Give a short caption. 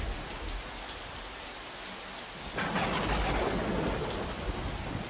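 Steady rain falling on corrugated metal roofs, with four claps of thunder, each a sudden crack that rolls off into a long rumble.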